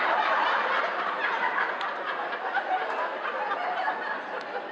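Audience laughing loudly, a dense crowd laugh that swells in at once and eases off slowly.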